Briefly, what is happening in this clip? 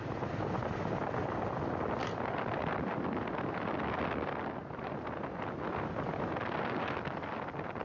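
Wind rushing over the microphone of a moving motorbike, a steady droning with road noise beneath it.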